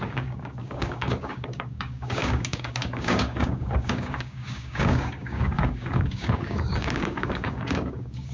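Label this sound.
shower curtain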